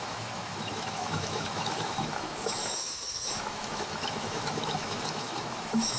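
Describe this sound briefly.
Scuba diver breathing through a regulator underwater.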